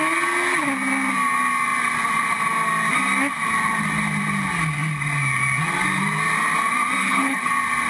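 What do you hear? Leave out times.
Car cross buggy's engine heard from onboard, its pitch climbing and falling again and again as it accelerates and lifts off around a dirt track, with a steady high rush above it.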